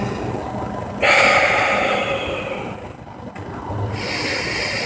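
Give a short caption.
A man taking slow, deep breaths close to the microphone: two long breaths.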